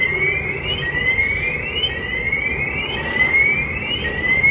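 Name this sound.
siren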